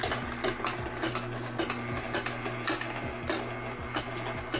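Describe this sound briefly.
Nama vertical slow juicer running with a steady low motor hum.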